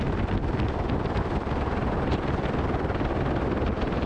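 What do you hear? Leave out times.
Airbus AS350 B3e Esquilo helicopter in flight: a steady, dense rotor and turbine noise, with wind on the microphone.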